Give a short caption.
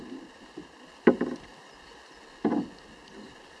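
Wooden oars knocking against a small rowboat as they are handled and laid in the boat: four or five separate hollow knocks.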